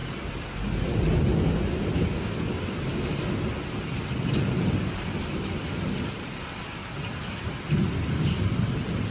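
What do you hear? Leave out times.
A long roll of thunder over steady rain.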